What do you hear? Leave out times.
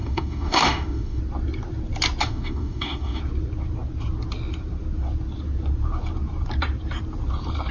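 Small plastic clicks and knocks from handling an Electric Eel Wheel Nano's bobbin and flyer assembly as they are put back into the wheel's frame.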